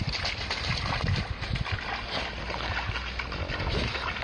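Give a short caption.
Running footsteps in rubber boots splashing through puddles on a wet track.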